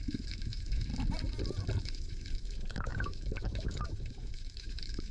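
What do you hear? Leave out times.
Water sloshing and bubbling around the camera.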